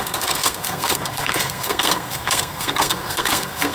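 Trials bicycle's freewheel ratcheting in short, irregular clicks as the rider makes small pedal strokes to creep up the ramp while balancing.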